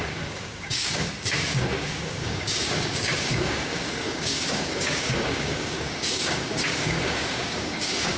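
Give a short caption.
Automatic vertical pouch packing machine running through its bagging cycle: sharp clacks of the sealing and cutting jaws.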